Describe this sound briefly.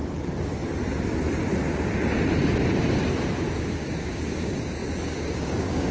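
Ocean waves breaking and washing up the beach, the surf swelling and falling back several times.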